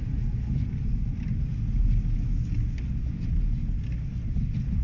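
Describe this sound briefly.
Steady low rumble of a vehicle driving along a snow-covered road, heard from inside the cabin: engine and road noise.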